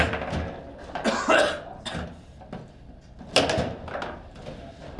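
Table football in play: a run of irregular sharp knocks and clacks as the ball is struck by the rod-mounted figures and bounces off the table walls.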